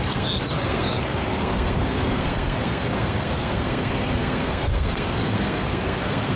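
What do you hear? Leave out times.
Outdoor field ambience: a low rush of wind, a fast high insect chirring, and small birds chirping.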